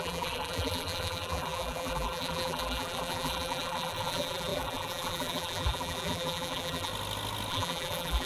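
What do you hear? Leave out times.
Four-cylinder diesel engine of an MTZ-50 tractor running steadily under load as it pulls a loaded cassava trailer up a slope. It grows gradually louder as the tractor comes closer.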